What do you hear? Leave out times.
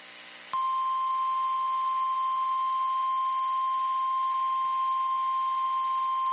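NOAA Weather Radio warning alarm tone (the 1050 Hz alert tone).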